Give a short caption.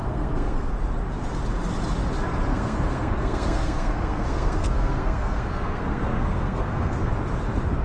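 Outdoor city ambience dominated by a loud, uneven low rumble of wind buffeting the microphone of a handheld 360 camera.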